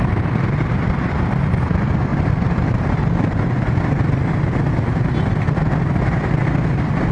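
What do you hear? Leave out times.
Continuous road-traffic noise of motor scooters and cars, heard from a vehicle moving among them, with a steady low engine hum underneath.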